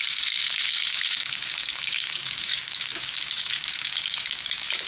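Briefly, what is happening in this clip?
Hot oil sizzling in a pan as sliced onion, garlic, broccoli and carrot are stir-fried, with scattered clicks and scrapes of stirring against the metal.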